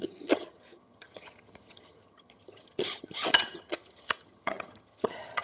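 Close-up eating sounds of sheep bone marrow: wet sucking and slurping at pieces of sauced bone, with chewing and sharp clicks of bone pieces. They come in three clusters, just after the start, about two and a half seconds in, and about four and a half seconds in.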